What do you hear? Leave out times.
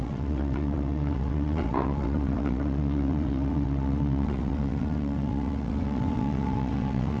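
JCB JS145W wheeled material handler's diesel engine running at raised revs with a steady hydraulic whine as the elevating cab and boom are worked.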